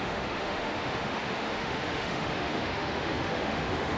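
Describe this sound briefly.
Steady wash of surf breaking on a beach, swelling and easing gently in level.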